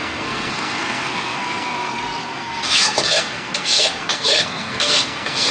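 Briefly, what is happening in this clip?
Steady street traffic noise.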